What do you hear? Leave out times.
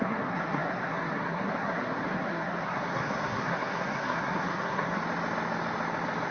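Heavy machinery engine on a building site running steadily, an unbroken drone with a constant low hum.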